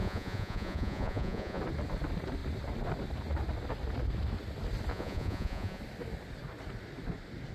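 Wind gusting across a phone's microphone, a dense low rushing noise, with the sea on the shore faintly underneath. The gusts ease somewhat near the end.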